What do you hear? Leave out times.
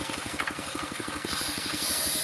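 Portable circular sawmill driven by a 28 hp diesel engine running steadily, its blade ripping lengthwise through wooden planks in several passes, each cut adding a high hiss over the engine.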